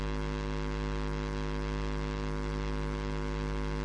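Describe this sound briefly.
Steady electrical mains hum with a buzz of many even overtones, picked up through the microphone and sound system, holding at one level throughout.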